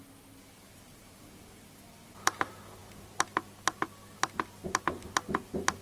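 A clock ticking, starting about two and a half seconds in: sharp clicks in tick-tock pairs about twice a second, with duller low knocks under the later ticks.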